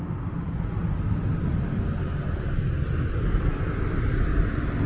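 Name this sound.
traffic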